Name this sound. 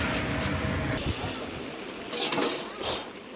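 wok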